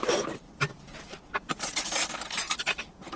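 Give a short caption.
Camp-cooking handling sounds.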